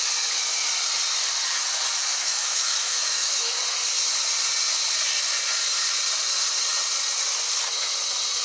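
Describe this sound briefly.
Large vertical band saw ripping a squared timber block lengthwise: the blade makes a steady, loud hissing rasp as it cuts through the wood.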